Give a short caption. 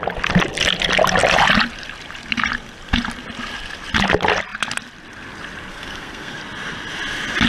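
Sea surf splashing and churning around a GoPro camera as it dips in and out of the whitewater.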